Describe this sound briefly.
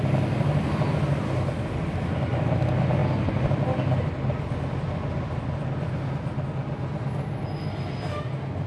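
Cummins ISL9 diesel engine of a NABI 40-foot transit bus, heard from on board while the bus is running.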